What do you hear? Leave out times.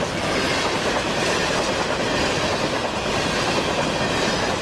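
Empty covered grain hopper cars of a freight train rolling steadily past, their wheels rumbling on the rails and clicking over the rail joints again and again.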